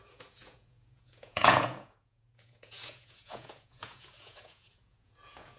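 Clear printed plastic film crinkling and rustling as it is cut and handled, in a string of short swishes with one much louder crackling rustle about a second in.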